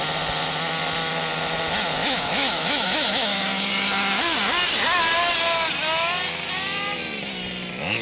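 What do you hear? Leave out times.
Losi LST XXL nitro monster truck's two-stroke glow engine running.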